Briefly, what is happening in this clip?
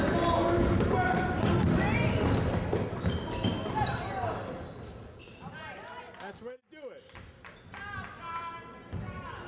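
Basketball game on a hardwood gym floor: a ball bouncing among players' voices and calls in a large gym.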